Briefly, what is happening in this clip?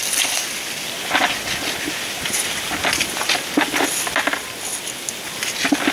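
Soft rustling and scattered sharp crackles of dry potato tops and soil being handled as potatoes are dug out by hand.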